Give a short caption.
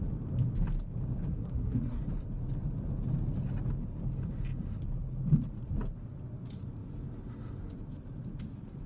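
Cabin noise of a Dacia Sandero Stepway driving slowly along a rough lane: a low engine and tyre rumble with scattered small clicks and knocks.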